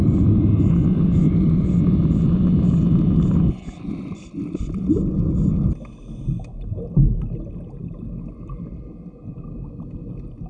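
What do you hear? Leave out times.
Underwater scooter (diver propulsion vehicle) running underwater, a steady loud hum with rushing water.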